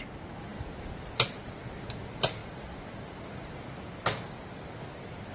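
Steady rush of a shallow river running over small rapids, with four sharp clicks or knocks spaced irregularly through it.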